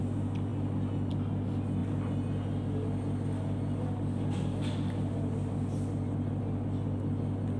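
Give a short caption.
A steady low machine hum, with a few short eating noises on top as noodles are slurped and chewed.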